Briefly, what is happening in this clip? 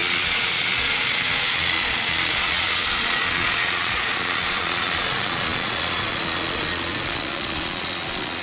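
Boeing 747-400's four GE turbofan engines running loud as the jumbo jet rolls past on the runway.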